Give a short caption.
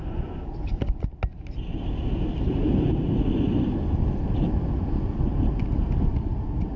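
Wind rushing over the camera's microphone in paraglider flight: a steady low rumble.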